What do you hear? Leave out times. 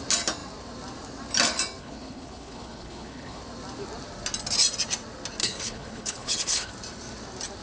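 Food sizzling on a flat-top griddle.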